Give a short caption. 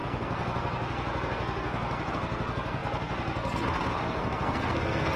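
Buell Blast's single-cylinder engine idling steadily as it warms up, with a few short throttle blips.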